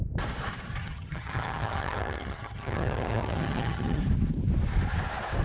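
Skis scraping and hissing through snow in a run of turns, the hiss swelling and fading with each turn, over heavy wind buffeting on the microphone.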